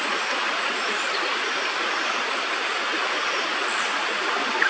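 Steady rush of flowing stream water, with a brief chirp about four and a half seconds in.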